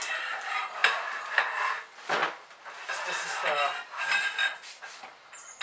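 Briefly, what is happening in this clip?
Steel tire-rack parts, a long metal tube and a black steel bracket, clinking and scraping together as they are handled and fitted on a foam sheet, in a run of uneven knocks and scrapes.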